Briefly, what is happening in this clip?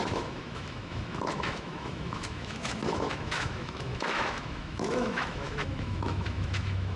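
Tennis rally on a clay court.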